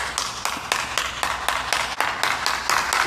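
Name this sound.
clapping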